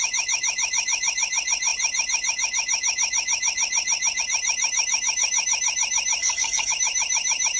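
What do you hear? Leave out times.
AWOW smart security hub's built-in alarm siren set off from its key fob remote.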